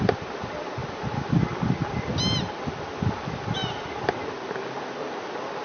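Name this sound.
pika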